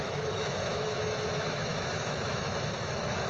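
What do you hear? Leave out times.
Boeing 737-400's CFM56 turbofan engines running at low taxi power as the jet lines up on the runway: a steady whine over a broad rushing rumble.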